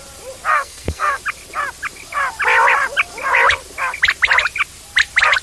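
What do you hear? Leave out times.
A quail calling over and over with short, nasal-sounding notes, often given in quick runs of two to four: the 'wong wong' call.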